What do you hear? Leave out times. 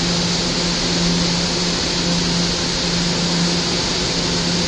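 R211A subway car's air-conditioning and onboard equipment running steadily while the train stands in a station with its doors open: an even hiss over a steady low hum.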